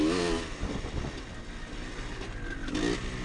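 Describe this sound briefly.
1986 Husqvarna 400 two-stroke single-cylinder motocross bike ridden hard round a dirt track, heard from a camera mounted on the bike: the engine revs up and falls back again and again through the lap, under steady wind and track noise.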